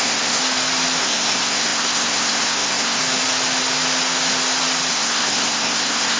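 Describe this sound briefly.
Atlas Copco GA315 VSD oil-injected rotary screw air compressor running: a steady hiss of air with a steady low hum underneath.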